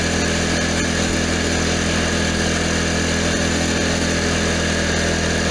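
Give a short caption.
Poulan Pro riding lawn tractor's engine running at a steady speed as the tractor drives along.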